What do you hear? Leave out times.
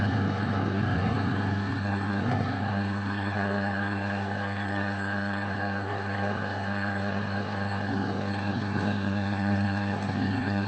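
Electric horizontal auger juicer running steadily with a low, even motor hum as its auger presses cooked rice through a nozzle into a tteokbokki rope.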